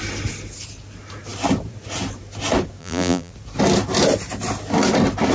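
Paint brush scrubbing WD-40 over a muddy plastic RC car body shell: a run of short, faint brushing strokes starting about one and a half seconds in.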